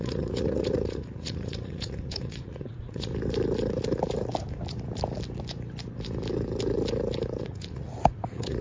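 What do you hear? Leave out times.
White cat purring steadily.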